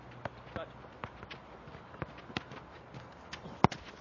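A string of light thuds from running feet and soccer ball touches, about two to three a second, with one much louder, sharper strike of the ball near the end.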